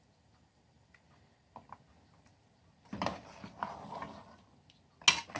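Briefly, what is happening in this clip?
Steel ladle scraping and knocking against a metal cooking pot of mutton karahi while it is stirred, in scattered strokes with quiet pauses between.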